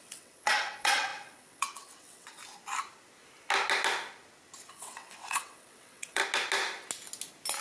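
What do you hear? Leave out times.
Metal measuring spoon clinking and scraping in and against a can of baking powder as teaspoons are scooped and levelled, in short clusters of clinks several times over with quiet gaps between.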